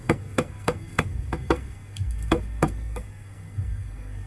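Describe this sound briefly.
Mallet striking a hand chisel that cuts into soft natural carving stone.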